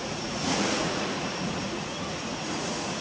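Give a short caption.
Steady whirring hiss of a fiber laser marking machine's cooling fans running.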